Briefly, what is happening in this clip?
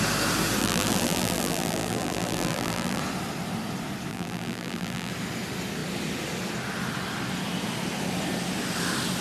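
Jet engines of airliners at taxi power, a Boeing 777F's GE90 turbofans and an Airbus A320's, making a steady low rumble.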